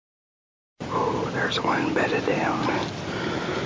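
Hushed whispering from a person, starting about half a second in after silence.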